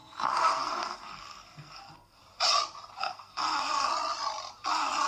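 Tiger-like roars, repeated over and over. Each is breathy and about a second long, with a short, sharp one about two and a half seconds in.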